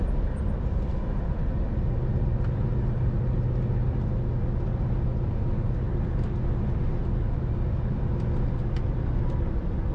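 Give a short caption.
Scania R500 truck cruising at motorway speed, heard from inside the cab: a steady engine drone with tyre and road noise.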